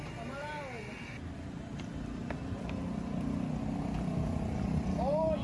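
Steady low rumble of outdoor street noise that grows louder over the last few seconds.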